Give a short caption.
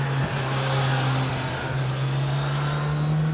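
Sport motorcycle engines revving and accelerating, one bike after another, the engine pitch rising and falling through gear changes.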